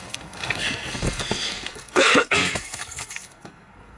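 Rustling and knocking of a handheld camera rubbing against a jacket while someone gets into a car, with a loud short noise about two seconds in.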